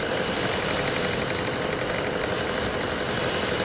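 Steady low background hiss with a faint even hum, with no distinct events: room tone picked up by a webcam microphone during a video call.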